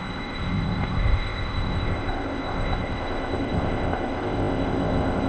Sound effects > Objects / House appliances
Steady, low hum and airflow from a working air conditioner unit. This is a demo from the full "Apartment Foley Sound Pack Vol. 1", which contains 60 core sounds and over 300 variations. Perfect for any project genre.
airconditioner, ambience, background, roomtone